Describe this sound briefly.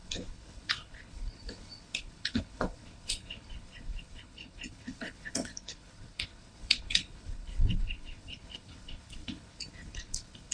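Small repair tools clicking and tapping irregularly against a smartphone's frame and internal parts as it is taken apart.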